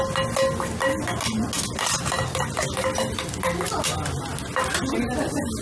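Metal spoon clinking rapidly and unevenly against a stainless steel mixing bowl as okonomiyaki batter is stirred and scraped out, over the steady sizzle of the hot griddle. The clinking stops about four and a half seconds in, leaving the sizzle.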